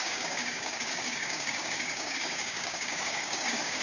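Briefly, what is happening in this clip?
A WAP-5 electric locomotive's horn sounds in one long steady blast.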